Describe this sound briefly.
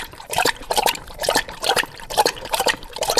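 Dogs licking and lapping at ice pops and a cup: a fast, continuous run of wet smacking licks, broken by two short silences.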